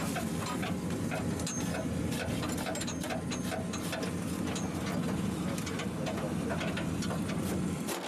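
Kubota DC70 combine harvester's diesel engine running steadily at close range, with a constant run of irregular small clicks and knocks from the machinery.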